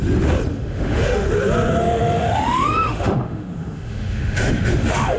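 FPV racing quadcopter's brushless motors and propellers whining over rushing air noise, the pitch swinging with the throttle: a long climb to a peak about two and a half seconds in that drops away sharply, then several quick rising and falling swoops near the end.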